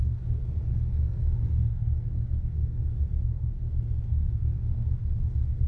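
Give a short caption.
Piston engines and propellers of a Cape Air Cessna droning steadily, heard from inside the cockpit while the plane taxis.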